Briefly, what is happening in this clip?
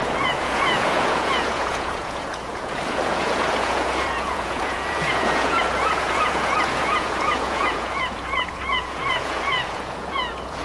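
Gulls calling in runs of short, repeated yelping notes over a steady wash of ocean surf.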